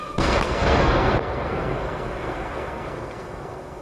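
Two 12-inch (size-10 shakudama) aerial firework shells bursting: two sharp booms about a quarter second apart, followed by a rolling rumble of echo that fades away over the next few seconds.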